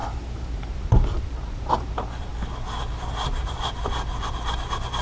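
Fine steel wool scrubbing Windex-wet grime off a power transistor and its heat sink on an amplifier circuit board: a soft, scratchy rubbing. A short click near the start and a knock about a second in come before the scrubbing settles in.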